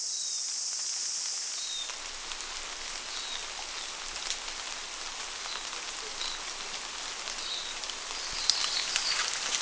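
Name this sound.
rain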